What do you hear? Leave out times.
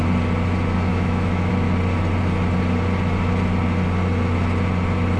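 John Deere 4650 tractor's six-cylinder diesel engine running steadily under load, pulling a grain drill.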